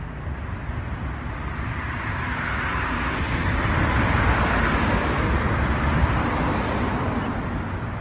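A passing vehicle: engine and road noise swells over a few seconds, is loudest about midway, then fades away.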